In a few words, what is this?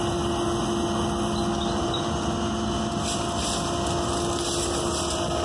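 hum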